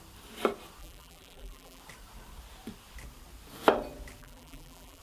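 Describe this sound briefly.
Kitchen knife cutting a yellow tomato into cubes on a wooden cutting board.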